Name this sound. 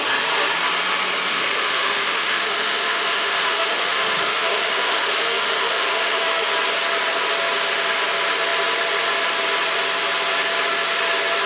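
blender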